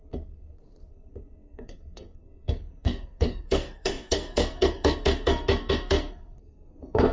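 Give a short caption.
Hand assembly work on a 3D printer kit, with small parts and tools being handled.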